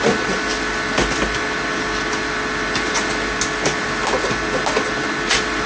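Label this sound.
electrical hum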